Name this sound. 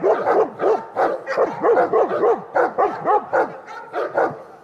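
dog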